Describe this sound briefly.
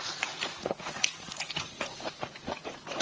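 Close-miked eating of spicy stir-fried snails: wet sucking and chewing of the snail meat, with many quick irregular mouth clicks and smacks.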